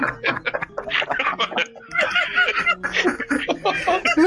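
Several people laughing hard at once, heard over a video-call connection: fast, choppy bursts of laughter, with high wavering peaks near the end.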